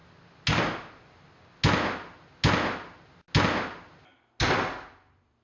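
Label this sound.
impact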